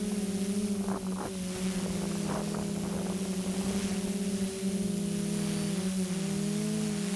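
DJI F550 hexacopter's six electric motors and propellers buzzing steadily, heard from its own onboard camera, over a steady hiss. About two-thirds of the way through, the several close rotor pitches drift apart and cross, then come back together.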